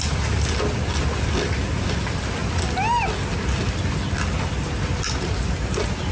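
A baby monkey gives one short, high squeaky call that rises and falls, about three seconds in, amid a few light clicks.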